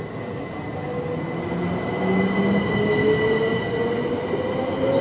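Southern Class 377 Electrostar electric multiple unit pulling away, its electric traction motors whining in a pitch that climbs steadily as the train accelerates, over a steady high tone. The sound grows louder as the carriages pass.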